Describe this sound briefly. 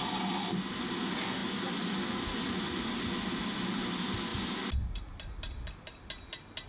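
Steam hissing loudly and steadily from a standing Southern Railway U class steam locomotive.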